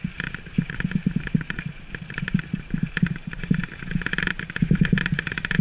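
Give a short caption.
Rockrider 520S mountain bike rolling fast down a gravel track: a steady rumble with dense, irregular rattles and knocks as it jolts over the stones.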